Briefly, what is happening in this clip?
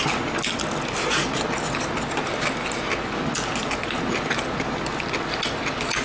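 A person eating close to the microphone: chewing food, with frequent short, sharp mouth clicks and smacks at an uneven pace.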